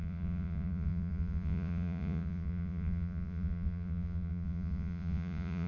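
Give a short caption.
Hobby stock race car engine running hard at racing throttle, heard from a hood-mounted camera, with the engines of the pack around it. The engine note climbs several times as the car accelerates.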